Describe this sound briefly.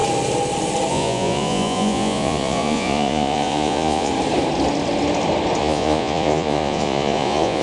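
Subway electric train running, with the rumble of wheels on rail under the whine of its traction motors. The whine holds several steady tones.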